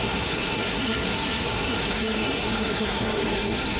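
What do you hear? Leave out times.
Charcoal production-line machinery running: a steady machine hum over a low rumble.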